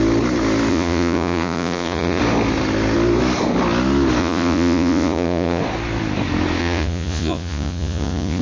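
Trail motorcycle engine running while riding a dirt track, its pitch rising and falling as the throttle opens and closes. About seven seconds in the engine eases off.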